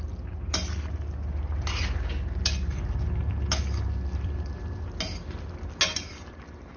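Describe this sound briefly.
Metal tongs stirring and tossing eggplant and onion slices in a stainless steel pan, clinking against the pan about a dozen times at irregular intervals. Underneath is the soft sizzle of the soy-sauce mixture simmering.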